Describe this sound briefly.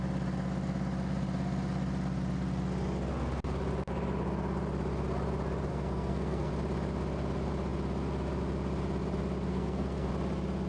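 Beaver floatplane's engine and propeller droning steadily in flight, heard from inside the cabin.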